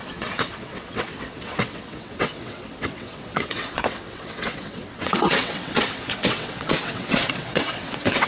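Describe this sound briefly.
Hand tools chopping into brush and dry ground.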